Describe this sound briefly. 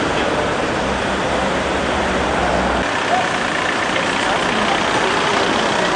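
Street traffic.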